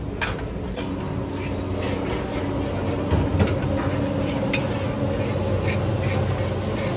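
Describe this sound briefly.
Noodles being stir-fried in a large wok: a metal spatula clinking and scraping against the pan over food sizzling, with a steady hum underneath.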